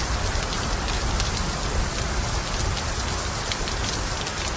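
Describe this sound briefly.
Steady rain with a scattering of drops ticking as they fall from wet wooden eaves.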